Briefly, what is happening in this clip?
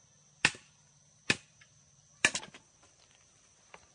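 Machete chopping bamboo.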